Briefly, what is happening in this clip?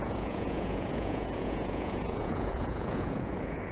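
Rescue helicopter heard from on board: a steady, loud din of rotor and engine with a thin high whine.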